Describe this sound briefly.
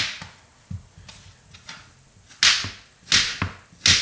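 Kitchen knife chopping peeled potatoes on a cutting board.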